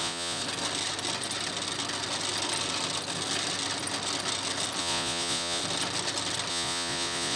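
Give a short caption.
Benchtop drill press running steadily.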